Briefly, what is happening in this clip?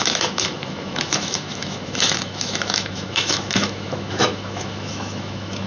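Small clear plastic zip-lock parts bag crinkling as it is handled and opened.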